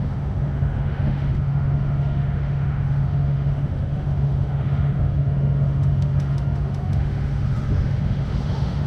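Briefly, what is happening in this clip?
Boat engine running.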